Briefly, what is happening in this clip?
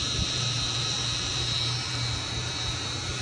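Permanent-makeup tattoo machine pen buzzing steadily with a high whine, its pitch shifting slightly now and then as it works the skin.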